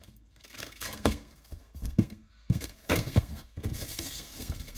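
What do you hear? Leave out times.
A cardboard wheel box being torn open by hand: a string of sharp rips, cracks and scrapes as the cardboard and tape give way.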